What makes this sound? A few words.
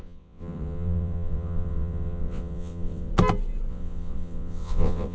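car engine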